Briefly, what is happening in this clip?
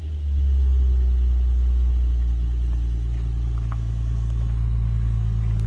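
Nissan 350Z's 3.5-litre V6 heard through an Invidia Gemini dual-tip exhaust.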